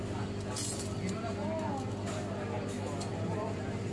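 Small metal tools and a phone circuit board clinking and tapping on a glass-topped work bench, a few sharp clicks, over a steady electrical hum.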